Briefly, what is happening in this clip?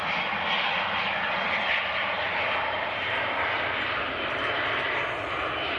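A Dassault Falcon 900EX's three Honeywell TFE731-60 turbofans spool up to takeoff thrust.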